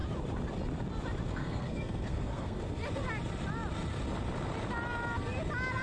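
Wind buffeting the microphone over the rumble of a moving vehicle, with young women's voices shouting and laughing over it, louder held calls near the end.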